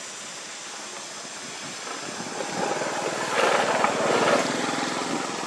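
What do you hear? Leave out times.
A motor vehicle's engine passing.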